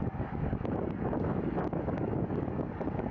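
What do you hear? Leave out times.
Diesel locomotive hauling a freight train of open wagons past, engine running steadily under the rumble of the train. Wind buffets the microphone throughout.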